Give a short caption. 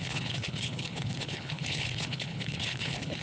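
Nylon fishing net rustling and crackling as it is shaken and drawn through the hands, with irregular clicks of snail shells knocking together as they are picked out of the mesh.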